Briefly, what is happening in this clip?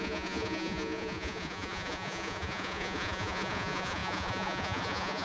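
A Canadian Pacific freight train rolls past.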